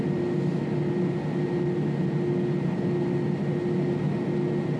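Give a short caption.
Cabin noise inside an Airbus A320-232 taxiing: a steady drone from its IAE V2500 turbofans at low taxi thrust mixed with the cabin air-conditioning hiss, holding one constant hum with a thin high whine above it.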